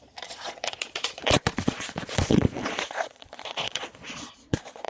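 Loud close rustling and crinkling with many quick clicks and knocks. It starts about half a second in, is loudest around the middle, and ends with a sharp knock.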